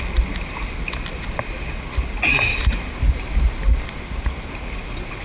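Dragon boat paddles dipping and splashing through the water as the crew strokes, with low buffeting on the microphone. One louder sharp splash comes about two and a half seconds in.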